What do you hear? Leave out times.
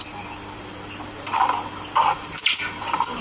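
A small songbird sold as 'prenjak kepala merah' gives sharp chirps and scolding calls in clusters.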